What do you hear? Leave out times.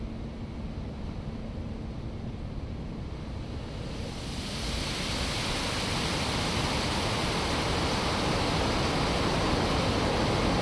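Water rushing through a dam spillway as a steady roar.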